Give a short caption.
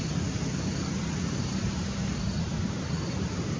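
Steady low rumble of road traffic and engines running.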